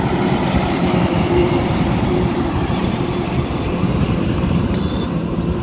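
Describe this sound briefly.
Highway traffic of heavy goods trucks passing, a steady low rumble of engines and tyres.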